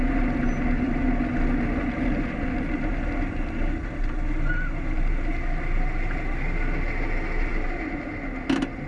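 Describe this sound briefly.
1925 Ford Model T's four-cylinder side-valve engine running steadily as the car moves slowly across grass.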